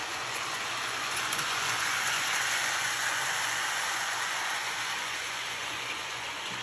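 Lionel O scale model train running on the layout's track: a steady rushing rumble of wheels and motor that grows louder in the middle and then eases off as the cars pass close by.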